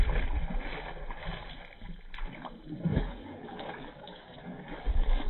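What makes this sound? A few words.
fish splashing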